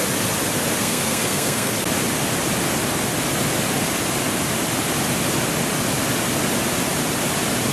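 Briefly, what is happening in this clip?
Waterfall plunging over rock into a pool: a steady, unbroken rush of water.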